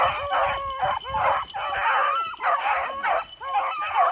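A pack of beagles baying together while running a scent trail: several hounds' overlapping, wavering bays and yips, one call after another with no break.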